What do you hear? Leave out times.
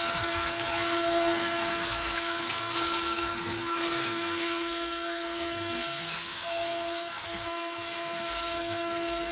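Onefinity CNC router's spindle whining steadily while a single-flute upcut spiral bit cuts 3/8-inch cast acrylic sheet, with a scratchy cutting noise; the footage is sped up to double speed.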